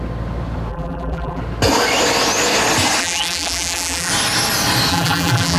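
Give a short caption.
Hawker Hunter's Rolls-Royce Avon 100-series jet engine being started by cartridge: a low rumble.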